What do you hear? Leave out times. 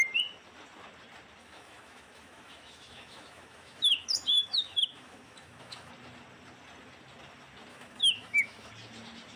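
Cucak ijo (green leafbird) singing in five short bursts of rapid, repeated chirping notes with pauses between them.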